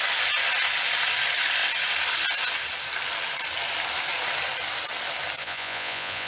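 Wet ground masala paste poured into hot oil in an aluminium kadai, sizzling with a steady hiss and a few faint crackles.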